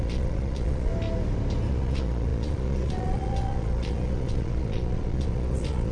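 Piston engine and propeller of a single-engine light airplane droning steadily, heard from inside the cockpit on final approach to land.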